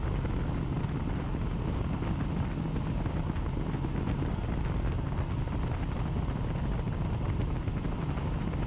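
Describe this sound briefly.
Tour helicopter in flight: a loud, steady drone of rotor and engine, unchanging throughout.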